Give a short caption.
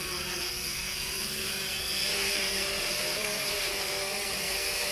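FIMI X8 SE quadcopter's motors and propellers buzzing steadily as it hovers and drifts low over the rooftops, the pitch wavering slightly as the motors adjust.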